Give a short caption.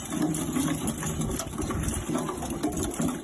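A motor running aboard a small fishing boat, with a low hum whose pitch comes and goes in short stretches, and scattered clicks and rattles.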